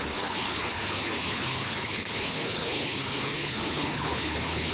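Hino concrete mixer truck driving on a wet road: a steady low diesel engine hum under a loud, even hiss. It cuts off suddenly at the end.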